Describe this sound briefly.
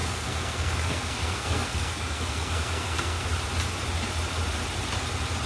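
Eastern & Oriental Express passenger coaches rolling slowly along the platform, a steady low rumble with no break.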